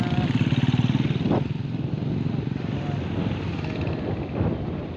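Small motorcycle engines running as motorcycles pass close by, loudest in the first second and a half, then the vehicle's own engine and tyres rumbling along a gravel road.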